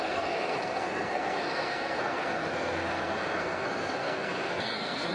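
Sound module of a radio-controlled Scania truck playing a steady diesel-engine running sound as the truck and trailer creep along, over the constant din of a busy hall.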